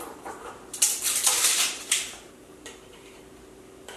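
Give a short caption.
A metal spoon scooping thick Caesar dressing from a jar into a small metal measuring cup: a few light clinks.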